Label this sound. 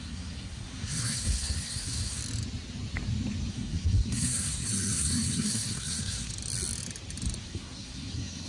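fishing reel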